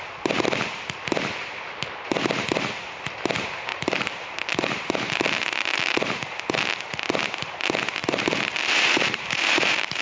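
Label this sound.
fireworks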